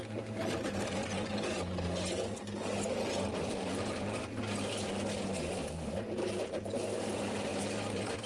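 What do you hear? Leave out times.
Case TV450 compact track loader's diesel engine running steadily, with scraping and clatter from the bucket working dirt and broken concrete.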